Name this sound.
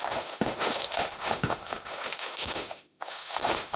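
plastic wrapping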